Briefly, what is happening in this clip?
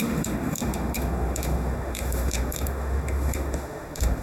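Butterfly knife (balisong) flipped through repeated rollovers.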